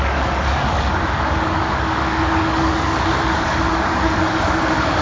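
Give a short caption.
Highway traffic.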